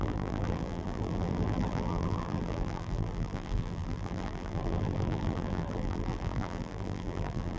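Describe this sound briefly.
Wind buffeting a helmet camera's microphone as a mountain bike runs fast down a rough dirt trail, with a steady rumble and small rattles and knocks from the bike and tyres over the bumpy ground.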